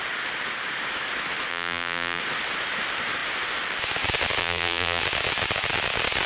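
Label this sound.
firework fountain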